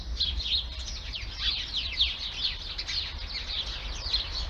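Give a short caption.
A flock of sparrows chirping continuously, many short chirps overlapping one another without a break.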